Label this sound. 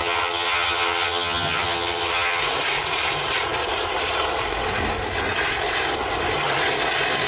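power tool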